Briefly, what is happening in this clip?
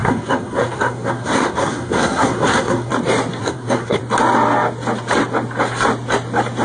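Canon inkjet all-in-one printer running, its print head and paper feed working in short bursts with many clicks, over a low steady hum. Paper sheets rustle as a cat paws at them in the output tray.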